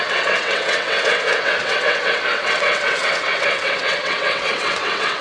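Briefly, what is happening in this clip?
Model 2-8-2 steam locomotive running with a train of freight cars, its steam sound unit giving a steady rhythmic running sound.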